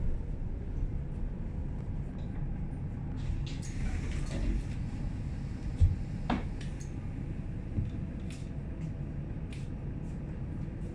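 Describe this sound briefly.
Inside a 2009 Mercedes-Benz O530 Citaro Facelift city bus: the engine runs with a steady hum, with scattered clicks and knocks from the bus and two stretches of hiss.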